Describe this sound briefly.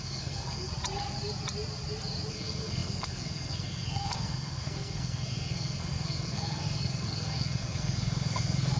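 A steady, high-pitched drone of insects with scattered faint clicks.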